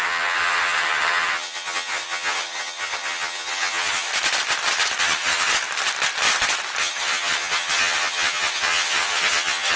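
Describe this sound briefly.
Dense, rapid crackling and popping throughout.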